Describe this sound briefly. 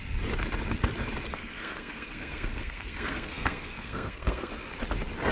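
Mountain bike riding fast down a dirt and rocky singletrack: tyres rolling over earth and loose stones, with frequent knocks and rattles from the bike, and wind on the microphone as a low rumble.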